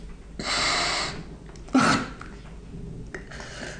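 A man crying: a long sharp intake of breath about half a second in, then a sudden loud sob about two seconds in, followed by softer shaky breaths.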